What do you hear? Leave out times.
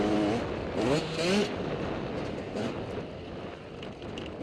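Motocross dirt bike engine revving hard as it is ridden, its pitch climbing and falling through the gears, with wind noise over the microphone.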